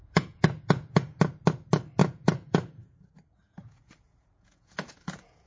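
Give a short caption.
Small hammer striking a thin chisel cutting into the mahogany hull planking of a 1954 Chris Craft, to take out a rotted board.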